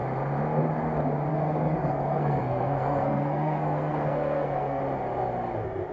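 Lada Niva's engine running hard under load as the 4x4 pushes through deep mud. Its note rises at the start, holds steady, then eases off near the end.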